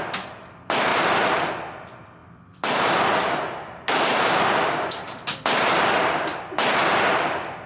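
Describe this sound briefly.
Gunshots echoing in an indoor firing range.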